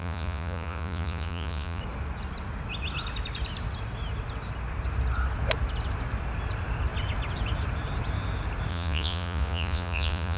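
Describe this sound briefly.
Outdoor ambience of birds calling and chirping, many short calls scattered throughout, over a steady low rumble.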